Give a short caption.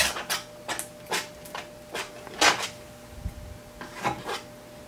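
Hand-sanding the back of a whiteboard-material panel to roughen it for gesso: about a dozen short, irregular rasping strokes.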